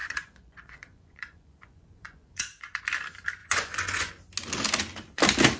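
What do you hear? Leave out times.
Diecast metal model cars being handled over a plastic tub full of toy cars: irregular small clicks and taps.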